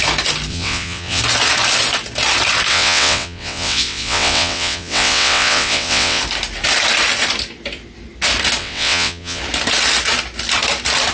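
Parchment paper crinkling and rustling unevenly under hands unrolling and pulling open a sheet of refrigerated pizza crust dough, with a short lull about seven and a half seconds in.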